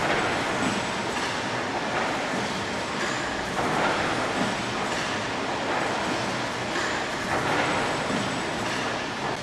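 Large horizontal stationary steam engine running, a steady mechanical clatter and hiss that swells about once a second with each stroke.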